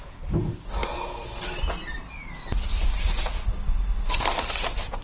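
Sheets of paper rustling as they are shuffled and leafed through by hand, loudest about a second before the end, over a steady low hum.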